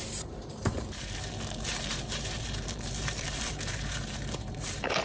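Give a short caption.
Plastic food wrap pulled from its box and torn off, crinkling.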